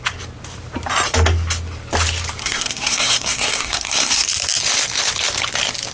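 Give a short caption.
Buckwheat soba noodles being slurped in several short bursts.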